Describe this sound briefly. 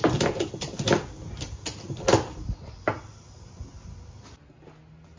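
Ratchet strap being cranked tight around glued tabletop boards.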